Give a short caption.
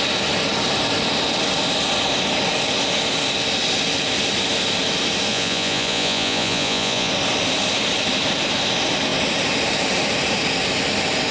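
Sikorsky S-76C+ helicopter running on the ground, its twin Turbomeca Arriel turboshaft engines giving a steady high whine over the turning main rotor.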